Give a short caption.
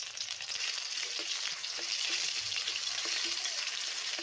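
Garlic and bay leaf frying in hot mustard oil in a metal kadai: a steady, loud sizzle, stirred with a metal spatula that clicks and scrapes against the pan now and then.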